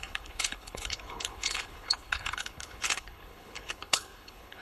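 Irregular metallic clicks and rattles of a hunting rifle's action being handled as it is unloaded, the cartridge taken out. The sharpest clicks come a little before four and a half seconds in and again near the end.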